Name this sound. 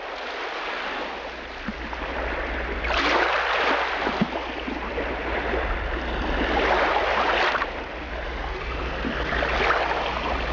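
waves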